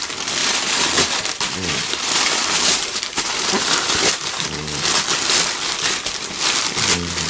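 Christmas wrapping paper being crumpled and torn open, a continuous crinkling with sharper crackles, the loudest about two and a half seconds in. A few short low voice sounds come over it.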